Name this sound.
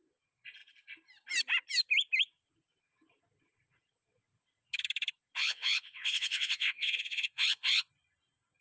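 leafbird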